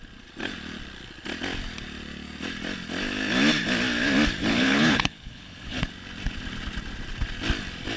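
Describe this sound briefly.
Suzuki RM-Z motocross bike's four-stroke single-cylinder engine revving up and down hard as it is ridden on a dirt track, the throttle shut off sharply several times between pulls, with the bike rattling over the ground.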